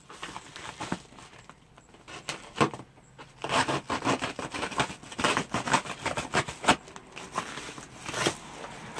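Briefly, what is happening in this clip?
A mailing satchel being handled, crinkled and torn open by hand.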